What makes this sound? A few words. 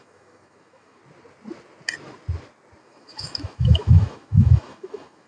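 razor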